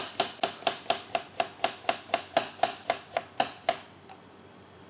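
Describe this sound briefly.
Chef's knife slicing a peeled potato into thin rounds on a plastic cutting board, the blade knocking on the board with a slight ring. A few scattered taps.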